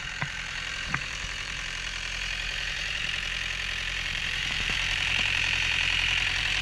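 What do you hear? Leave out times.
CAT 242B3 skid steer's diesel engine idling steadily.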